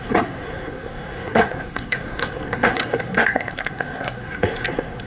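A person chewing a small chewy candy close to the microphone: irregular mouth clicks and smacks, a dozen or so, coming thickest in the middle.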